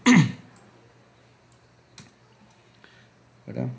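A man coughs twice in quick succession, clearing his throat. A faint click follows about two seconds in.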